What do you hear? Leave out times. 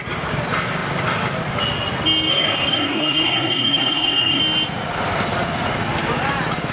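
Street crowd chatter and passing traffic.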